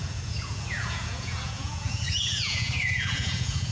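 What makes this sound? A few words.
bird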